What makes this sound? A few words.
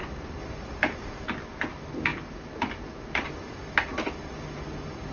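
computer keyboard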